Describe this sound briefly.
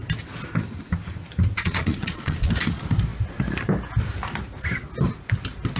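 Irregular light taps and pattering of a Yorkshire terrier's feet, shod in small dog shoes, taking unsteady steps across a wooden floor and rug.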